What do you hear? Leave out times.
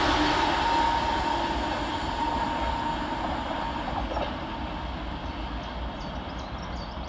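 Avanti West Coast Class 390 Pendolino electric train passing at speed: a loud rush of wheels and air with a steady whine.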